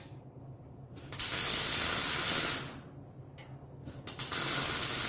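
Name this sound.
MIG welder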